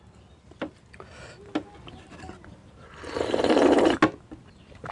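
A person loudly slurping curry gravy straight off a plate with the lips: one noisy slurp lasting about a second, a little past halfway, ending in a sharp smack. A few short clicks and smacks come before it.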